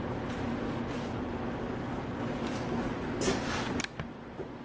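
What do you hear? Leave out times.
Microfiber towel wiping over a truck's painted body panel.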